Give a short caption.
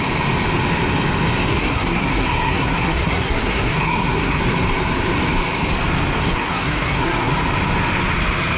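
Helicopter hovering.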